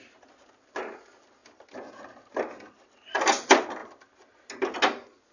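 Plastic casing of a Mirage Magnum 19 Inverter mini-split indoor unit creaking, clicking and scraping in several short bursts as a small screwdriver pries at its hidden latches. The loudest burst comes about three and a half seconds in.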